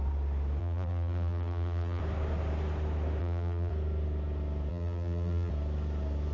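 Motor vehicle engine running at a steady speed up close: a loud, even low drone that holds its pitch throughout.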